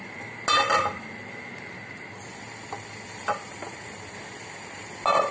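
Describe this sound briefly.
Metal cookware clattering as a non-stick cooking pot of rice is knocked against a frying pan and set down on the counter: a light clank.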